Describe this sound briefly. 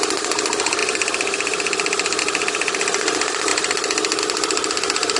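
Idling four-cylinder car engine with a fast, even ticking of sharp clicks: spark leaking and snapping from a faulty spark plug lead, the misfire that makes the car jerk when driven.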